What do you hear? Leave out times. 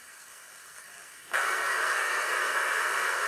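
Hiss of a 2-metre FM amateur radio receiver with no station talking.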